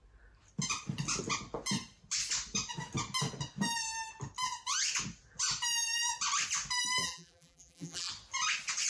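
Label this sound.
squeaky toy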